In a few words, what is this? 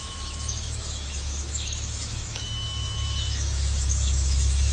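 tuning fork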